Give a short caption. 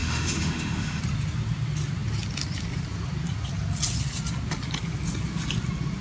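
Steady low rumble with scattered brief clicks and rustles over it.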